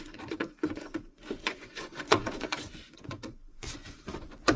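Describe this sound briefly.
Plastic plug connectors and thick cables being handled and pushed into a portable power hub.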